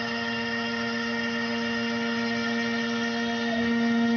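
NymoLabs NBX-5040 CNC router's spindle running at 12,000 rpm, a steady whine with the noise of the bit milling a shallow 1/16-inch pass through MDF. It gets a little louder near the end.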